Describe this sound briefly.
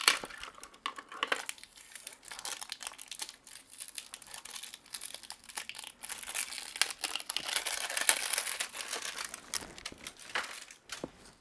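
Plastic wrapping of a Mini Bratz blind capsule crinkling and tearing as it is pulled open by hand, with scattered clicks of the plastic capsule being handled.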